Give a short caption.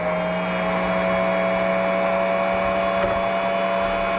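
Router mounted in a Bosch router table running at speed with a high motor whine.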